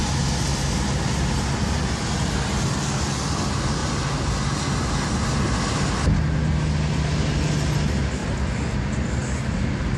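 Steady road and engine noise heard from inside a moving car's cabin on a highway, a continuous rush of tyres and wind over a low engine hum. About two-thirds of the way through the hiss turns abruptly duller.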